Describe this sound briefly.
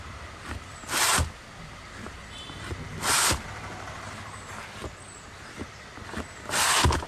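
A piece of chalk drawn across the rubber of a car tyre, marking cut lines.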